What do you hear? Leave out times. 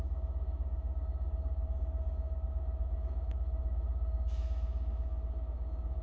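Class 67 diesel locomotive, a two-stroke V12, idling with its train at a standstill.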